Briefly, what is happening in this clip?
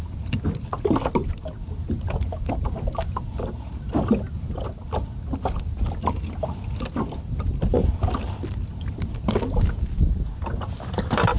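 Small boat on choppy water: a steady low rumble of wind and water against the hull, with scattered light knocks and clicks from hands and pliers working at the gunwale.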